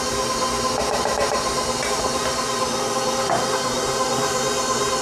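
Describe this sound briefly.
A few sharp knocks against the steel mixing bowl.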